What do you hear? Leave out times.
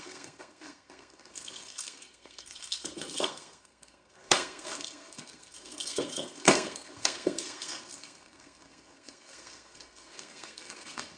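Yellow plastic-and-tape shipping wrap around a guitar package, crinkling and ripping as it is pulled open by hand: irregular rustling with sharp crackles, in several loud spells.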